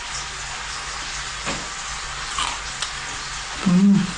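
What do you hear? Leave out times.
King bolete mushroom slices frying in a pan, a steady sizzle with a few faint crackles.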